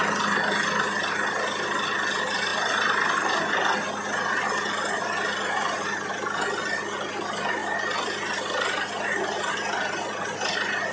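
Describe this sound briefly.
Borewell drilling rig running: a steady mechanical noise with a constant hum.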